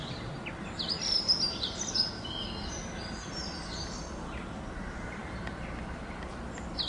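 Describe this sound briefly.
Eastern gray squirrel barking.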